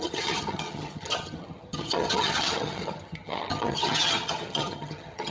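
Long steel ladle stirring a thick meat-and-potato curry in a large metal pot, scraping and clinking against the pot's sides and bottom in a series of irregular strokes.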